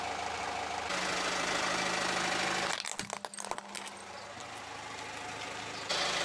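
Car engine idling while a tyre rolls over a plastic toy, which cracks and snaps in a quick run of sharp cracks about three seconds in.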